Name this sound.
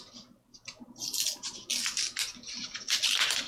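paper packet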